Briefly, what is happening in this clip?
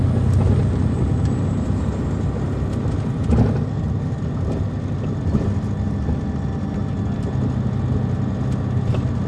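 Detroit Diesel Series 60 diesel engine of a 2002 MCI D4000 coach running under way, heard from inside the bus, its note shifting as it drives.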